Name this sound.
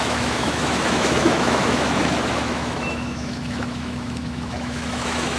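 motorboat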